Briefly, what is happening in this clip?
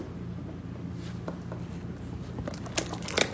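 Blind-box toy packaging being torn open and crinkled by hand: a few light clicks.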